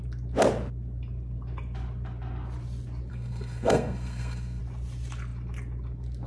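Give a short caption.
A person biting into and chewing a mouthful of McDonald's Prosperity chicken burger, with soft, wet mouth noises.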